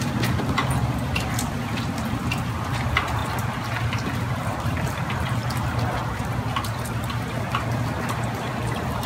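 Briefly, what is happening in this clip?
Rain falling during a thunderstorm, with scattered drops ticking sharply over a steady low rumble.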